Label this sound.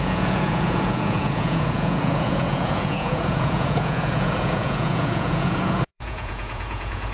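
train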